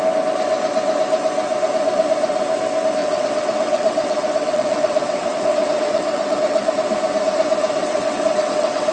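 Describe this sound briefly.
Haas CNC vertical mill running, its spindle turning at 1,000 RPM while the axis feeds slowly at 12 inches per minute: a steady, slightly warbling whine.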